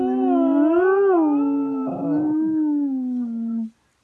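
American cocker spaniel howling: one long, wavering howl that slides slowly down in pitch and breaks off about three and a half seconds in. Another howl starts just before the end.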